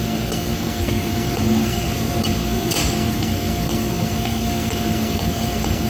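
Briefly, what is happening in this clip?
Trigger-pump oil can being pumped to oil a pneumatic impact wrench.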